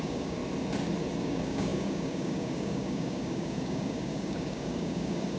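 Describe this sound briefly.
Steady low rumbling noise.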